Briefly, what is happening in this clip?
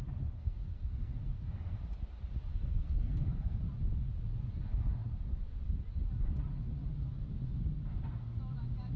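Wind rumbling on the microphone, with faint distant voices from the boats over the water.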